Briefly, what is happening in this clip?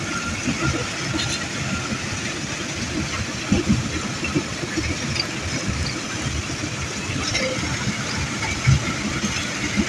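Heavy diesel dump-truck engines running and idling, a steady low rumble broken by irregular clunks and rattles.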